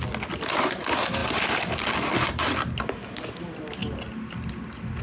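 Paper fast-food bag rustling and crinkling in a rapid crackle as a hand digs out fries. It lasts about three seconds, then thins to a few faint clicks.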